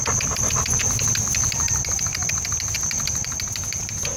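Insects calling: a steady high trill with a fast, even ticking of about nine clicks a second laid over it, the ticking stopping near the end.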